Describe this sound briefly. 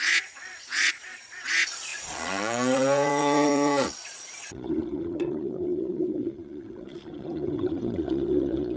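Cows mooing.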